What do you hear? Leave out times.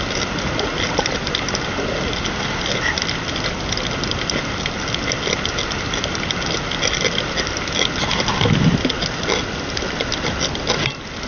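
Underwater reef sound picked up by a diving camera: a steady hiss with a few sharp clicks.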